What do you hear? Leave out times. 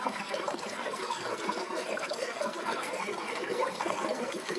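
Shallow rocky stream running over boulders in small cascades, a steady rush of water.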